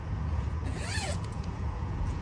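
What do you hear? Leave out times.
Outdoor ambience: a steady low rumble.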